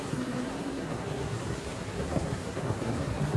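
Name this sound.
thunderstorm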